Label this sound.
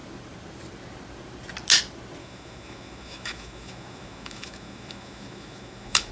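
tumbler lid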